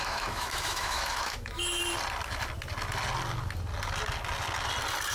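Small electric motor of a toy radio-control car whirring as it drives across a wooden floor, with a few sharp clicks and a short beep about one and a half seconds in.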